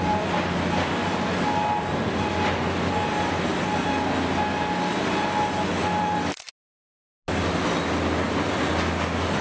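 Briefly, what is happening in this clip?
Heavy diesel earthmoving machinery, a wheel loader and an excavator, running steadily in a rock tunnel while clearing blasted rock.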